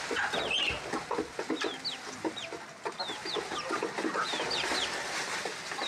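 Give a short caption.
Chickens clucking, with chicks peeping in many short high chirps that repeat all through.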